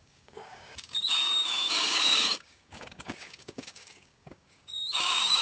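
Cordless drill-driver running in two short bursts with a steady high whine, screwing metal cam-lock connector bolts into a fibreboard drawer front.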